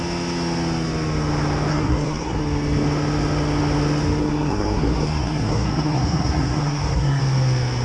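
Arctic Cat snowmobile engine running at a steady speed while the sled travels over snow. Its note falls near the end as the sled slows.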